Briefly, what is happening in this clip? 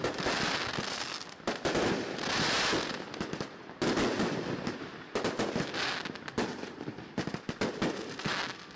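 Professional 1.3G display fireworks: aerial shells launching and bursting in rapid, overlapping succession. The result is a loud, dense barrage of bangs with no real pause.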